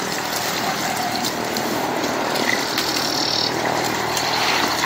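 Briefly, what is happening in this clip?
Water trickling and pouring from a plastic bucket into a portable water pump's priming port, filling the pump casing before it is started.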